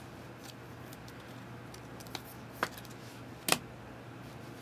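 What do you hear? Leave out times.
Trading card foil packs and cards being handled.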